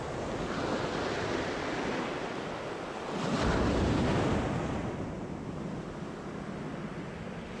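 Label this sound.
ocean waves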